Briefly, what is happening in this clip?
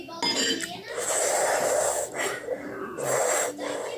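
Eating spicy instant noodles: a metal fork clinks and scrapes on a plate, with breathy open-mouthed breaths and short hums and gasps from the heat of the chili.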